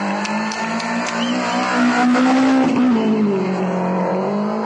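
Rally car engine running hard as the car approaches at speed. Its pitch climbs to a peak about two seconds in, where it is loudest, then falls.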